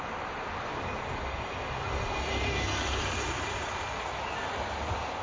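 Street traffic with a double-decker bus passing close by: a low engine rumble that swells in the middle and fades off again.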